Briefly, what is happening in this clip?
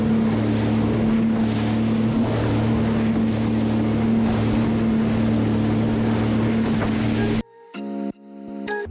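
Sea-Doo jet ski's engine running steadily under way at speed, its pitch dipping and rising again briefly a few times, with wind rushing over the microphone.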